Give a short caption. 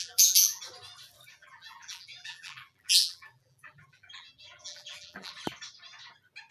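Lovebirds chirping, with sharp, loud high-pitched calls in short bursts.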